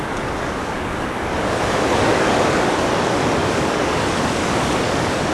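Wind rushing steadily outdoors, swelling a little about one and a half seconds in.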